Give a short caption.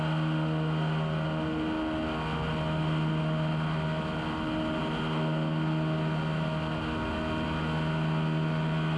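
Quicksilver ultralight aircraft's engine and propeller running steadily in level flight, a constant drone.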